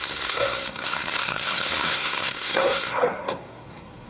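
MIG welder arc crackling steadily while a steel patch is welded, cutting off about three seconds in. A dog yips a few times near the end of the weld.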